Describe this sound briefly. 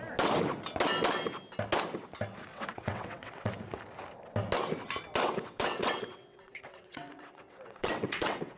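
Handgun shots fired in quick strings at steel targets, each hit ringing the struck steel plate. The shots come in clusters of several, with brief pauses between them.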